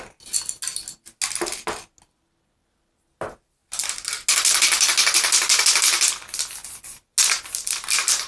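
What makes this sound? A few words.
spray can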